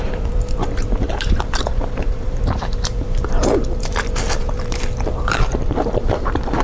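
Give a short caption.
Someone eating raw marinated shrimp: irregular sucking, biting and crunchy chewing of the shells and flesh, with a faint steady hum underneath.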